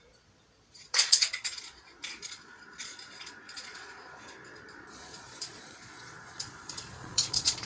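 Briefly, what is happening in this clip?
Clattering and rattling of paint cans and tools handled while a floor lamp is painted.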